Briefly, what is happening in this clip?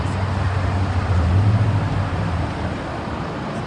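Motor vehicle engine running with traffic noise.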